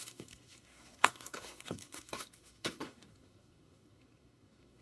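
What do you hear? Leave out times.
Crinkling and rustling of card packaging being handled and opened, with scattered sharp clicks and taps.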